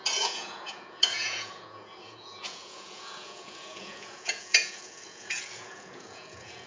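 Flat spatula scraping and clicking against a griddle as a pancake is lifted and flipped: a handful of short, sharp scrapes, over a faint steady sizzle of the cooking batter.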